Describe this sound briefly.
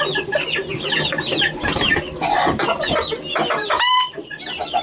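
Many caged chickens clucking and calling over one another.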